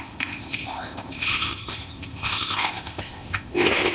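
Close-up crunching and chewing of a crispy fried snack chip (keripik): irregular crisp crunches as it is bitten and chewed.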